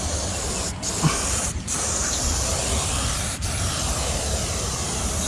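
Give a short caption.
Aerosol spray paint can hissing as paint is sprayed onto a wall in long strokes, stopping briefly several times between strokes.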